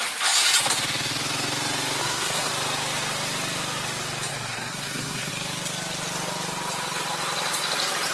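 Diesel dump truck engine running at a steady raised note, setting in about half a second in after a brief rush of noise and easing near the end, as the truck's bed is tipped to unload its soil.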